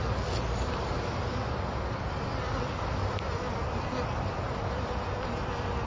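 A collected honeybee colony buzzing steadily, a dense cluster of bees massed around the opening of their new box.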